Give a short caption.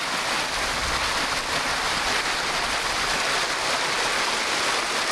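Strong wind rushing through trees.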